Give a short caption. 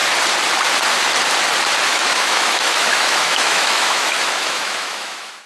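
Steady rain falling on a pool and its deck, with scattered sharp ticks of single drops.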